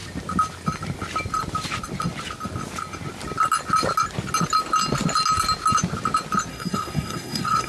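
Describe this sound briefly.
A small bell on a walking horse's tack jingling in quick repeated pulses at one pitch, in time with its steps, over soft crunching of hooves in snow.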